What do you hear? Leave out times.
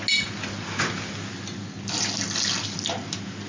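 Water poured into potted plants, in two spells of pouring with a short pause between them.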